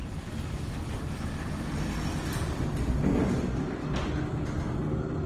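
Dover freight elevator setting off: a steady low rumble from the cab and its machinery, with a clunk about three and a half seconds in.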